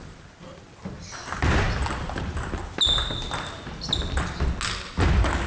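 Table tennis rally: the ball knocking off bats and table, with two heavy thuds, about one and a half seconds in and near the end, and short high squeals about two and a half and three and a half seconds in.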